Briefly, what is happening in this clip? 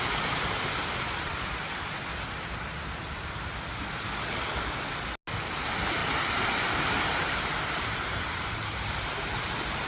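Small sea waves breaking and washing up onto a sand beach.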